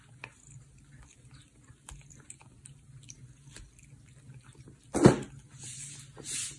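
A cat biting and chewing fresh cat grass: a run of small, crisp bites and crunches. About five seconds in there is a single loud thump, followed by two short rustles.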